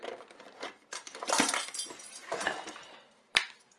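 Metal kitchen utensils clinking and rattling as a kitchen drawer is searched for a measuring spoon, with one sharp click near the end.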